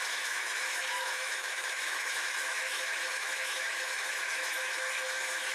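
Crowd applauding steadily: a dense, even clatter of many hands clapping.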